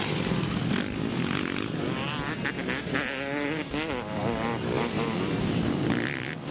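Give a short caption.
Motocross bike engines revving hard as riders race and jump on a dirt track, the pitch climbing and dropping with throttle and gear changes, several engines overlapping.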